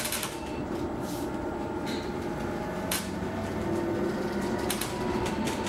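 Cabin noise of a 2015 Proterra Catalyst battery-electric bus under way: steady road rumble with a faint even whine, and scattered rattles and knocks from the bus's interior fittings.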